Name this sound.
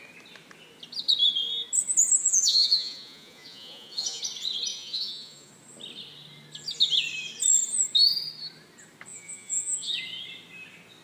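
bird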